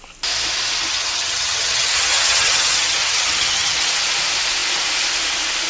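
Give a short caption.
Vinegar poured onto sliced red onions and brown sugar on a hot gas plancha griddle sizzles, deglazing the onions for an onion jam.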